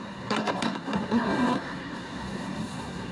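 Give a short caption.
Scattered clicks, knocks and rubbing of plastic engine parts as gloved hands unclip hoses and work the cover and ignition coil cassette on an Opel Corsa 1.2 Twinport Ecotec engine.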